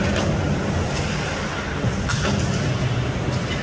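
Ice hockey play heard from the stands: a steady low rumble of the rink with a few sharp clacks of sticks and puck, one about half a second in and two close together a little past the middle.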